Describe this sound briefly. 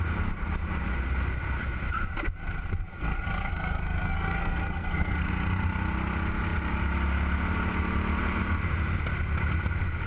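Go-kart engine running hard at racing speed, heard close up from on board, its pitch rising and falling as the kart accelerates out of corners and eases into them, with a few brief dips in loudness.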